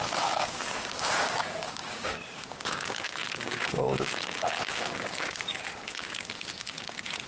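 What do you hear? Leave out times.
Gloved hands handling a foil-wrapped insulated bottle and a cooking pot: irregular crinkling of the foil sleeve and rustling of jacket fabric, with scattered clicks and knocks.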